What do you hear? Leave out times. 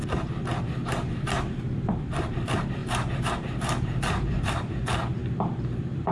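Chef's knife chopping green chilies on a wooden cutting board. There are a few single cuts.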